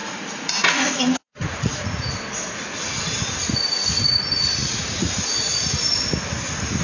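Metal vegetable peeler scraping down a raw carrot in quick, uneven strokes, after a short stretch of knife cutting on a plastic chopping board.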